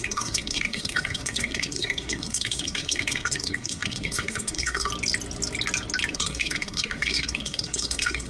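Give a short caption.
Water dripping and trickling in a steady, dense patter of small drops, with a low steady hum underneath.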